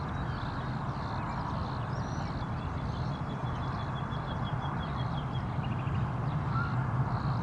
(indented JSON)
{
  "title": "Rijeka, Croatia - Grasshoppers, Birds - 2",
  "date": "2013-05-19 19:45:00",
  "latitude": "45.33",
  "longitude": "14.47",
  "altitude": "150",
  "timezone": "Europe/Zagreb"
}